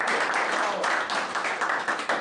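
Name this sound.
applause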